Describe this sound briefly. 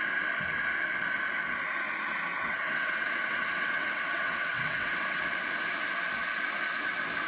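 Saeco GranBaristo espresso machine frothing milk.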